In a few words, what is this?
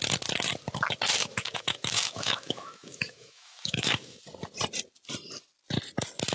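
crackling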